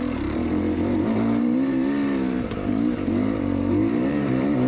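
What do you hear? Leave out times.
Enduro dirt bike engine heard from on the bike, revving up and down again and again as the throttle is worked on the trail, with a few brief drops when the throttle is closed.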